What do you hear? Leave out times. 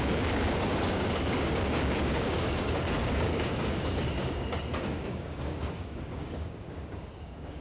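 Elevated metro train running past on a steel viaduct.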